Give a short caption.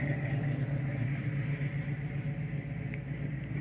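A 1967 Camaro's fuel-injected 6.0-litre Vortec V8 idling steadily through its full exhaust with a deep, even thump.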